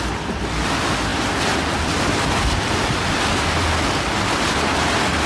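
Large plastic tarpaulins rustling and crackling as they are dragged off a frame, coming in surges with the loudest near the end, over a steady low rumble.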